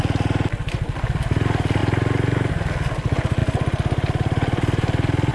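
Bajaj Pulsar 135's single-cylinder four-stroke engine running steadily while the motorcycle is ridden, with fast, even firing pulses. It gets louder for about a second around one and a half seconds in as the throttle opens.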